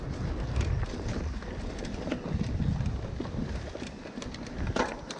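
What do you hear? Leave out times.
A mountain bike rolling along a dirt trail, with wind buffeting the microphone in a steady low rumble.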